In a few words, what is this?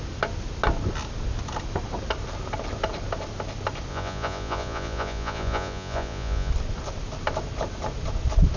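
ratchet spanner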